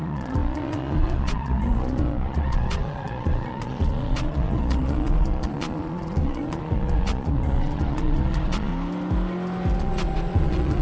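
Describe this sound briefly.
Drift car engine revved hard over and over.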